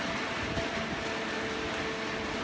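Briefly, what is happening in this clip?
Horizontal hydraulic cardboard baler running.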